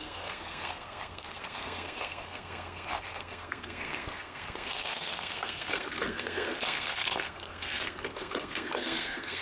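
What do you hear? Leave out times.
Wet, gritty mortar being pressed and smeared by hand into the joint between a PVC window frame and a concrete opening.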